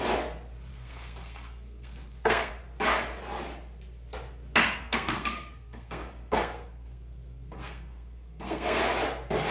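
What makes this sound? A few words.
trowel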